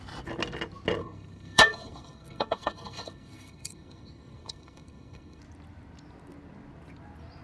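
Bamboo skewers knocking and scraping against a metal mixing basin as marinated cuttlefish are threaded onto them: a quick run of clatters in the first half, the sharpest about one and a half seconds in, then quiet handling.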